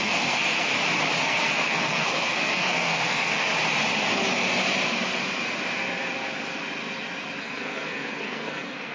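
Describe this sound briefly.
Hokutosei sleeper express, a locomotive-hauled blue train, passing close beneath.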